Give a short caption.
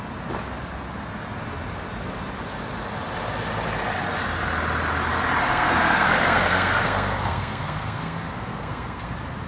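Road traffic: a low steady engine hum.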